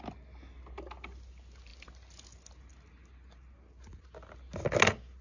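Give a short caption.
A hand splashing and rummaging in a plastic tub of water to fish out toy cars: irregular splashes and knocks.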